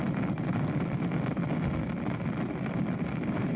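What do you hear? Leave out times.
Daytime fireworks barrage firing without pause: rapid reports and crackling bursts merge into a steady, dense roar.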